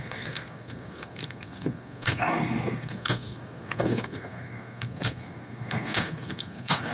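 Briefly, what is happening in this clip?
Plastic construction-kit parts clicking and snapping together as pieces are fitted and joined by hand: a scattered series of sharp clicks.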